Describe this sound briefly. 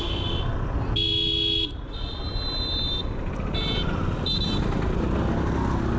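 A motorcycle on the move in town traffic, with a steady road and wind rumble.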